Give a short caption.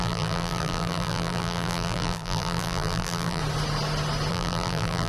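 A steady low hum throughout, with a few light clinks and scrapes of a knife against a plastic tub of melted chocolate.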